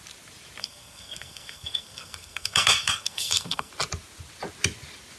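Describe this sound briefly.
Screwdriver driving screws into a hard drive on a metal Mac Pro drive sled: scattered sharp metal clicks and ticks.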